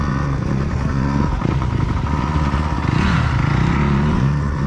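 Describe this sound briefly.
Dirt bike engines revving up and easing off over and over.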